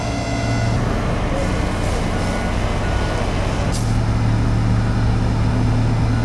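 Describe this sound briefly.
Fire engine running with a steady low hum under a noisy rush.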